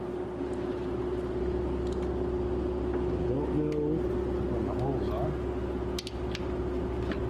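Light clicks and clatter of parts being handled at a car's radiator hose, over a steady hum that sets in at the start; one sharper click comes about six seconds in.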